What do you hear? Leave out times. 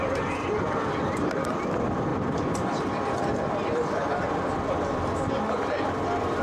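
Passengers chattering aboard a river cruise boat, many voices at once with no single clear speaker, over the boat's engine running.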